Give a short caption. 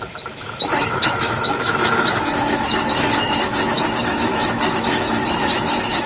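Pillar drill press boring bolt holes through the flange of a cast truck wheel hub: a steady machine run with a held cutting squeal, loud in three long stretches with quieter gaps between.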